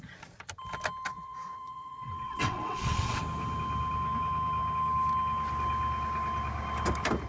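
1999 GMC Suburban's 5.7 L Vortec V8 cold-started: a few clicks and a steady high tone from about half a second in, brief cranking, then the engine catches about two and a half seconds in and idles. The loud tick heard on this cold start is one that some would call piston slap and some rockers; the owner takes it for piston slap, as it fades once warm.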